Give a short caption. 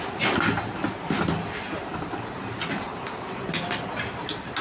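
Scattered clicks and light knocks of the plastic parts of a Canon imageCLASS MF244DW laser printer being handled during disassembly, about ten in all.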